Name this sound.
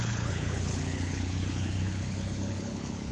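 engine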